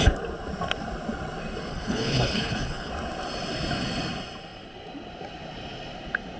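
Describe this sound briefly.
Scuba diver breathing through a regulator underwater: short hissing inhalations alternate with longer, louder rushes of gurgling exhaled bubbles, several breaths in all.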